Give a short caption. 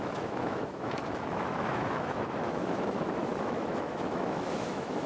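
Wind buffeting the microphone over the steady rush of waves, on a small sailboat under way in rough seas.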